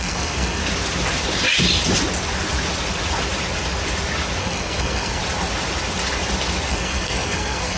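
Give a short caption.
Steady splashing of water in a koi holding vat.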